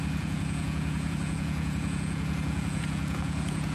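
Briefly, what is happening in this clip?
A steady, low mechanical hum with a slow, even pulse, like an engine running.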